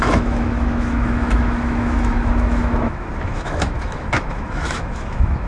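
Scattered clicks and knocks of hand tools working the seat-mount bolts, over a constant low rumble. A steady hum runs until about two and a half seconds in, then stops.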